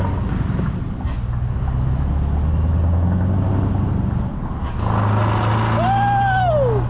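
Lorry diesel engine heard from inside the cab, pulling away and accelerating, its note dropping and climbing again at gear changes about a half and four and a half seconds in. Near the end a short whistle-like tone rises and falls once.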